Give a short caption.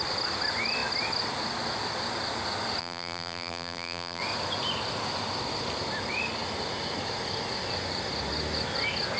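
Insects trilling.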